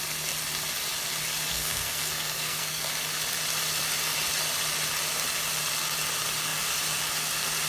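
Sliced onions and green capsicum sizzling steadily as they fry in oil in a stainless steel pan, with a low steady hum underneath.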